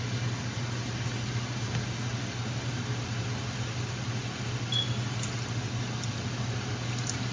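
Steady low hum of a kitchen fan, with a few light clicks of a wooden spatula against a metal pan in the second half.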